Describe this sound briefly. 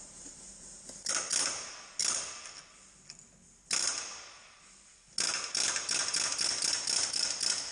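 Pneumatic air chisel fired in short bursts against a suspension arm bush held in a steel vise, hammering the old rubber bush out of the arm. A few separate bursts come first.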